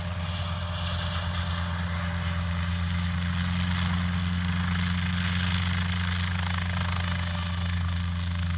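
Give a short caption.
Guimbal Cabri G2 helicopter flying toward and past, the beat of its rotor and the hum of its piston engine growing steadily louder as it nears.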